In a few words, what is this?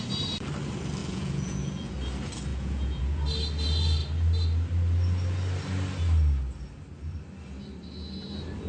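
vehicle engine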